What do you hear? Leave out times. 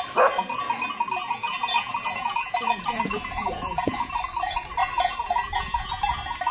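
Herd of Valais Blackneck goats milling about, many neck bells clanking together continuously, with occasional bleating.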